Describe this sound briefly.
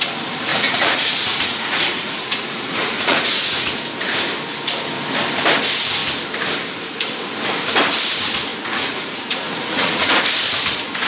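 Bottle blow moulding machine running in production: steady mechanical clatter from the preform chain conveyor and oven.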